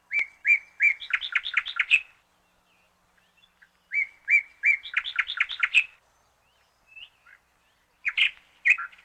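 A songbird singing three short, similar phrases a couple of seconds apart. Each opens with a few spaced notes and runs into a quick series of repeated notes.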